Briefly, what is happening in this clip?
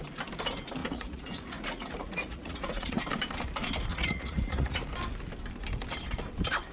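Metal harness and hitch gear clinking and rattling continuously as a team of two draft horses walks, pulling logs, with many irregular clicks and short high metallic pings.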